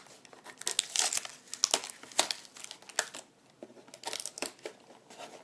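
Clear plastic packaging and a cardboard tray crinkling and crackling in irregular spurts as hands pry a die-cast model car free, with some tearing as the adhesive tape holding it is pulled loose.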